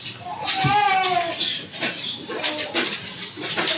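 High-pitched vocal calls, the clearest one about a second in and falling in pitch, over faint background murmuring.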